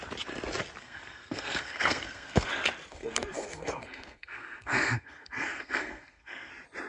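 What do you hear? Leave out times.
Footsteps on loose rock: stones clattering and knocking irregularly underfoot, with dry brush scraping past and hard breathing.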